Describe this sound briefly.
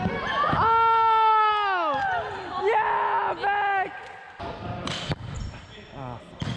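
Volleyball being played in an echoing sports hall: several sharp smacks of hands striking the ball and the ball hitting the floor.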